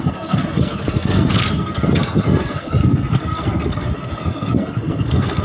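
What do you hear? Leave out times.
Outrigger fishing boat's engine running steadily.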